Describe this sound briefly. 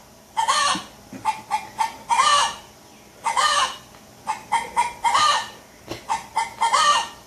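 Chickens clucking in short repeated runs of calls, played back through a tablet's small speaker, with a couple of brief pauses along the way.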